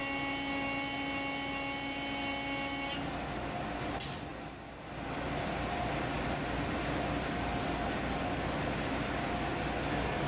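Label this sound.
acoustic horn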